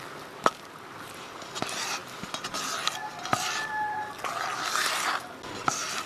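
Thick pumpkin and glutinous rice flour dough being stirred in a stainless steel bowl: uneven scraping and rustling strokes, with three sharp knocks of the utensil against the bowl.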